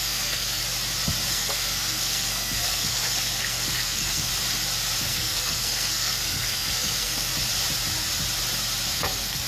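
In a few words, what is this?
frying food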